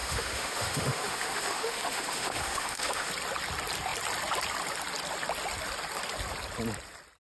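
Shallow, rocky stream water rushing and gurgling close to the microphone, with small splashy ticks through it. It cuts off abruptly near the end.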